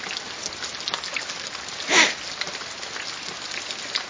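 Rain pattering in a steady hiss of fine drop ticks, with one short, louder noise about two seconds in.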